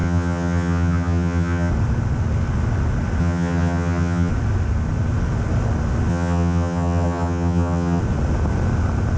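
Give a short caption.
Pipistrel Sinus motorglider's engine and propeller running steadily in flight, with wind rushing over the microphone of a wing-mounted camera. A thin steady whine sits above the low engine noise.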